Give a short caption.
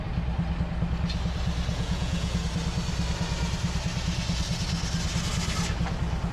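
Engine-driven shake mill at work: the engine runs steadily with a fast low chugging while the saw cuts short log blocks into shakes in repeated passes, each cut a loud hiss with a whining blade tone that stops between passes.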